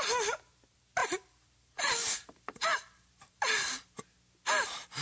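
Anguished human cries and gasps, about six short ones roughly a second apart, each bending up and down in pitch.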